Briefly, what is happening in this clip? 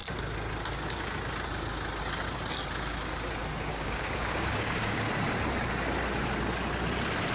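Ford Ranger pickup wading into a river: a low engine hum.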